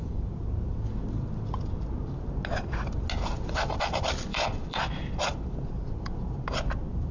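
A metal table knife scrapes sticky bread dough off a wooden spoon, making a run of short scrapes and clicks in the middle and a couple more near the end.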